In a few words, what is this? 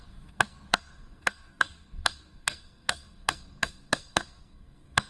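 hand tool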